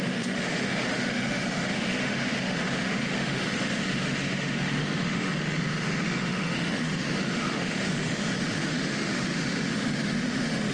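Loud, steady roar of jet aircraft engines.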